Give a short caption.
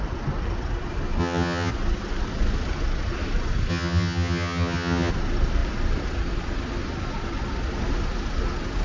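City street traffic noise: a steady low rumble of vehicles and engines, with a faint steady hum.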